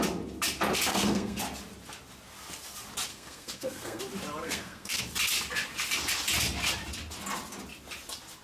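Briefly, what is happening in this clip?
Irregular metal clunks and scrapes as a steel pickup bed is shifted by hand on the truck frame and a wire-mesh cart is moved into place beneath it, with voices between the knocks.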